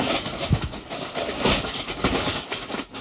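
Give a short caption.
Toy packaging being handled and opened.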